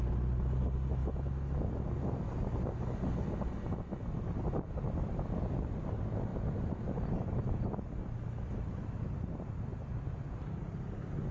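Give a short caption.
Wind buffeting the microphone of a moving motorcycle, over the low steady drone of its engine.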